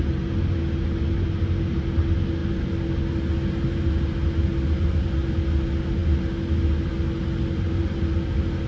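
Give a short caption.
Cabin noise of a Boeing 787-8 taxiing, heard through the fuselage beside the wing: a steady low rumble from its GEnx-1B engines at taxi power, with a constant droning tone over it.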